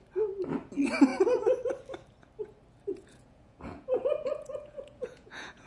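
A man laughing in two bursts: a quick run of ha-ha pulses about a second in, and another about four seconds in.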